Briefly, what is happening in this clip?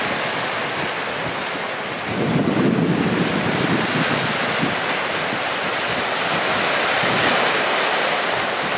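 Sea waves breaking and washing over rocks on a rocky shore, with wind buffeting the microphone.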